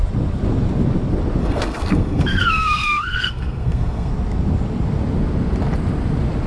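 Steady, loud, low rumble of an electric mountain bike being ridden off-road, with a few clicks and, a little over two seconds in, a high squeal lasting about a second that dips and rises in pitch.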